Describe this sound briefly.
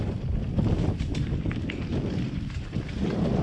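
Wind rushing over a helmet-mounted action camera's microphone during a fast mountain-bike descent of a rocky trail. Constant rattle and knocks run through it from the 2017 Scott Gambler 720 downhill bike's tyres striking rocks and its frame and drivetrain chattering.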